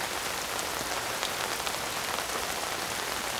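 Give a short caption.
Steady rain falling.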